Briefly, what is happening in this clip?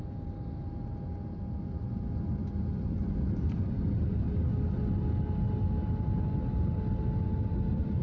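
Jet airliner cabin noise at a window seat during the descent.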